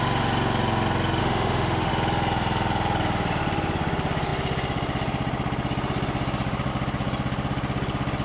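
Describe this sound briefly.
Bolens riding mower's engine cranked on choke for its first start after its carburetor was cleaned.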